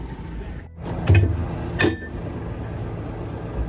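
Blower pipe fittings being stowed in a truck's metal side locker: a heavy clunk about a second in, then a sharper metallic knock with a brief ring a second later, over a steady low rumble.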